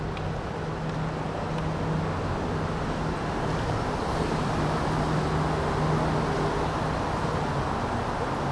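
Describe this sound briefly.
City street traffic: a steady wash of vehicles running along a busy road, with a low engine hum, growing slowly louder.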